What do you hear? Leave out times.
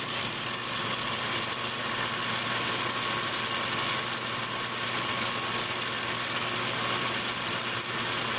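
Atlas 618 bench lathe running steadily, its chuck spinning a small metal rod while the tool takes a light turning cut to bring it down to size.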